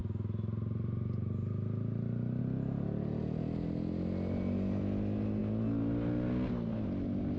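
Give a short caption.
Sport motorcycle engine pulling away from a stop and accelerating through the gears.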